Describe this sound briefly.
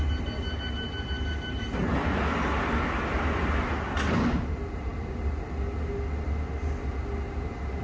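London Underground S7 stock train at a platform: door-closing beeps.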